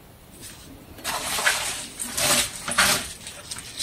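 Hands mixing and pressing shredded raw cabbage in a plastic bucket: crisp rustling in a few short bursts, starting about a second in.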